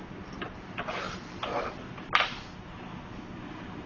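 A few light taps and brief rustling scrapes from hands working tomato quarters on a plastic cutting board, the sharpest tap about two and a half seconds in.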